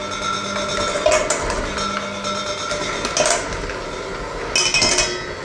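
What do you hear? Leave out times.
Electric hand mixer running in a crumbly dough.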